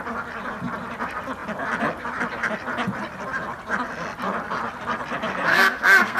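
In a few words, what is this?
duck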